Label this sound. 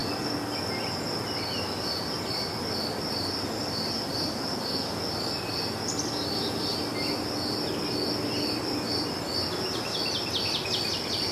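cricket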